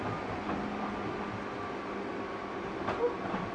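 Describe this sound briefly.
Musashino Line 205-series electric train running, its motor and gear whine falling slowly in pitch as the train slows.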